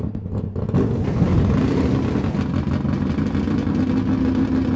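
Car engine running hard, getting louder about a second in and then holding a steady, rough note.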